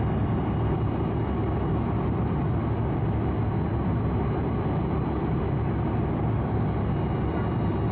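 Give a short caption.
Steady in-flight cabin noise of a Fokker 100 airliner: the rush of airflow and the drone of its rear-mounted Rolls-Royce Tay turbofan engines, with a faint steady high whine on top.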